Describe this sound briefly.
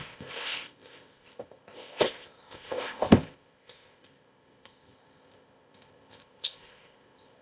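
Cardboard mystery box being opened: packing tape slit and scraped with a blade.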